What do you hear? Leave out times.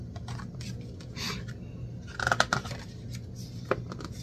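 Pages of a paperback picture book being handled and turned: several short paper rustles.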